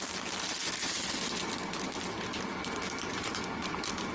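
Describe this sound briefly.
Packaging of a Jolly Time microwave popcorn bag crinkling and rustling loudly as it is handled, easing into scattered crinkles and clicks as it is laid in the microwave.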